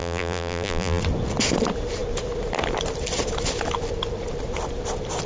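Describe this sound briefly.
Pen writing and tapping on a paper planner, with pages being handled and turned: scattered small clicks, scratches and paper rustles. A faint steady hum runs underneath.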